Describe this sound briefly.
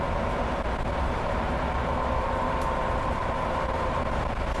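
Scania OmniCity single-deck bus heard from inside the saloon while running at speed: a steady engine drone and road rumble, with a high whine that comes and goes.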